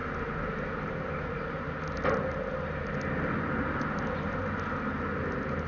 Utena, Lithuania, metallic pipe under the bridge
my usual tune-ing into a object. this time it is some kind big metallic pipe under the bridge. aural exploring with contact mics and electromagnetic field antenna
July 2018